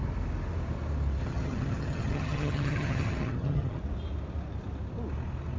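Road traffic passing close by: vehicle engines rumbling and tyres hissing. A light truck drives past, loudest a little past halfway, then the hiss drops away suddenly.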